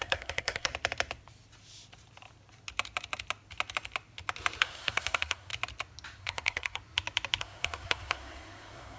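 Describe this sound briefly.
Tester 68 custom mechanical keyboard being typed on, its lubed Porcelain Blue switches and Geekark BOW keycaps clacking in fast runs with short pauses, in a case dampened with case foam, PE foam and a tape mod.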